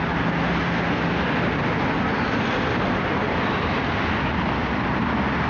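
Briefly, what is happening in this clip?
Steady road traffic: cars passing on an adjacent road, a continuous wash of tyre and engine noise.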